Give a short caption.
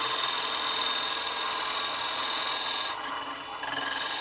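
Gouge cutting the face of a spinning wooden disc on a Laguna Revo 12/16 wood lathe: a steady scraping hiss of shavings peeling off, with the lathe's running hum underneath.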